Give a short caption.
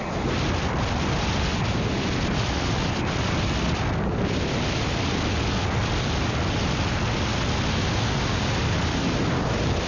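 Snowmobile running at speed along a groomed trail, its engine note under heavy wind rush on the microphone.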